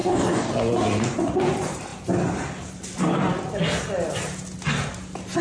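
Pet dogs whining and yapping excitedly in an arrival greeting, in short bursts, with a person's voice mixed in.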